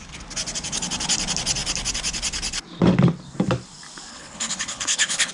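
Scrunched aluminium foil rubbed quickly back and forth over a chrome metal fishing lure wetted with cola, scouring off salt and corrosion. The scratchy strokes come several times a second, stop for about a second and a half midway, then start again.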